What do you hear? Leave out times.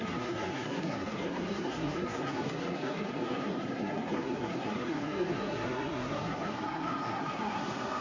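Norfolk Southern coil steel train rolling past: loaded flatcar wheels clatter steadily over the rails.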